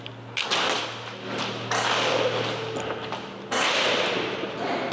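Two sharp snaps about a third of a second apart, then a steady rustling hiss that grows louder near the end, from a player moving with his gear through an airsoft course.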